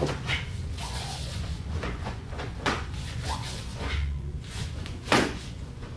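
A string of sharp slaps and snaps, irregularly spaced, from a martial artist's hand strikes and checks as he works through a kenpo form, the loudest about five seconds in. A steady low hum runs underneath.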